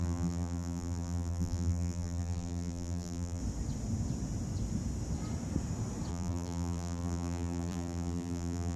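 Steady outdoor background noise: a low rumble with a constant high-pitched hiss above it and a few faint ticks.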